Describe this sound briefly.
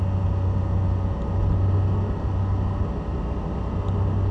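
Classic Porsche 911 flat-six engine running hard on a race track, heard from inside the cabin. Its steady note breaks briefly a few times, at gear changes.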